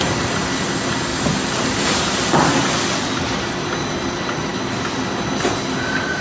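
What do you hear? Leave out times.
Automatic carton-packing machinery running.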